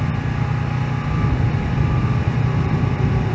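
Diesel engine of a semi truck running steadily as it slowly tows a heavy lowboy trailer: a continuous low rumble.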